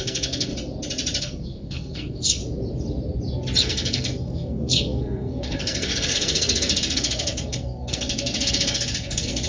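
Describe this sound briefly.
Eurasian tree sparrows at a seed feeder: scattered sharp clicks of beaks pecking at the seed.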